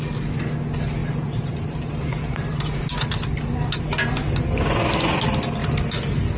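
Metal chain being fed by hand over a sprocket wheel: scattered clinks and clicks of the links, with a short rattle of the chain moving about four and a half seconds in, over a steady low hum.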